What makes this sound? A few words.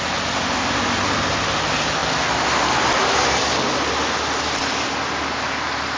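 car tyres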